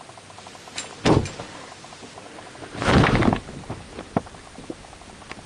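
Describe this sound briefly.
A front door being unlocked and opened.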